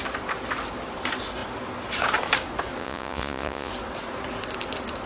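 Pages of a picture book being opened and turned by hand: soft paper rustles and light handling clicks, busiest about one and a half seconds in.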